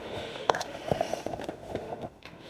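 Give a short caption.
Handling noise from a handheld camera being moved: scattered sharp clicks and soft rustling.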